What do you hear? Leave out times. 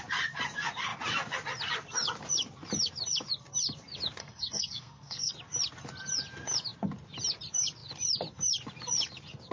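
A brood of day-old chicks (İspenç, Brahma, bantam Cochin and Sultan) peeping almost without pause.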